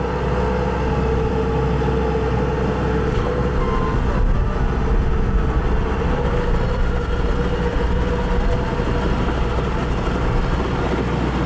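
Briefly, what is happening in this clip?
Kubota DC-105X combine harvester's diesel engine running steadily as the machine crawls on its tracks, a continuous drone with a constant mid-pitched hum.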